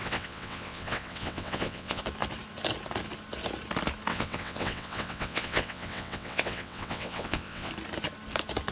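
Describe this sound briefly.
A cat's claws raking a corrugated cardboard scratcher: a fast, irregular run of scratchy rasps and ticks.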